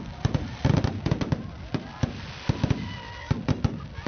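Aerial fireworks bursting overhead: a rapid, irregular series of loud bangs and crackles, several a second.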